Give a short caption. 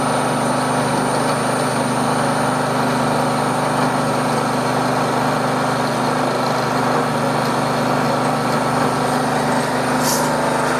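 Bridgeport milling machine running steadily, with a countersink used as a cutter taking light passes in mild steel: a steady hum and whine.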